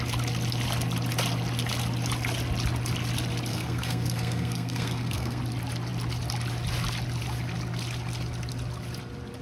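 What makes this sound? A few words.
water fountain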